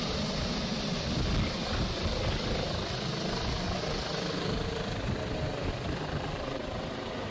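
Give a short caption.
DRF air-rescue helicopter climbing away overhead, loud rotor beat and turbine noise throughout.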